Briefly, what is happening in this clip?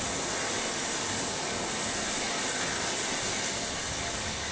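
Water running hard from a tap into a sink.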